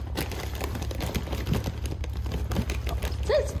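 Plastic packaging of frozen food crinkling and rustling in irregular crackles as bags and boxes are handled and shifted in a chest freezer.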